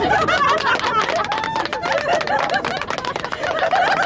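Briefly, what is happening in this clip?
A small group of women clapping their hands, a fast, irregular patter of claps, with laughter and voices over it.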